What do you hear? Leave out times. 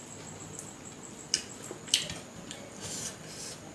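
Sounds of eating by hand from a steel plate: soft mixing of rice and chewing.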